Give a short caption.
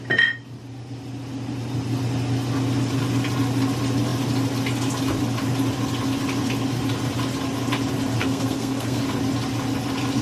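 Top-loading washing machine running with a steady low hum.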